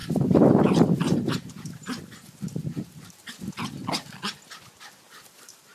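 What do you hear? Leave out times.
Lakeland Terrier making low, rough vocal sounds in bursts as it runs.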